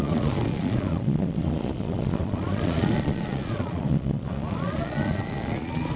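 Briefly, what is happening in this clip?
Twin electric brushless motors with 10x6 propellers on a foam-board RC plane running at a steady high pitch.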